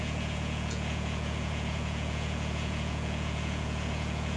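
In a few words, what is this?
tractor engine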